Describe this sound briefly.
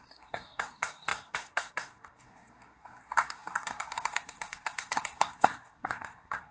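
A hand beater tapping and scraping against a plastic tub as clotted milk cream is mashed smooth for butter.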